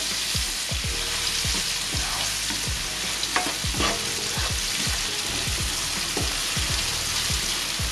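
Sliced onion and green and red chillies sizzling in hot oil in a nonstick wok, being sautéed until wilted. A spatula stirs and scrapes against the pan in short, repeated strokes, about two or three a second.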